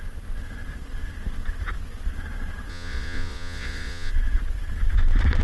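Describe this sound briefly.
Mountain bike ridden down a dirt forest singletrack, heard through a bike-mounted action camera: a steady low rumble of wind on the microphone and tyres and frame over the rough ground.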